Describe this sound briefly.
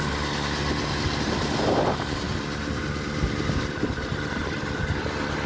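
A motor vehicle driving along a road, heard from on board: a steady engine hum under loud road and wind noise.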